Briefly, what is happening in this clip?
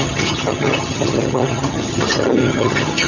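Close-up eating sounds: scattered short wet clicks and smacks from chewing, and from fingers tearing flatbread and working it through gravy on a banana leaf.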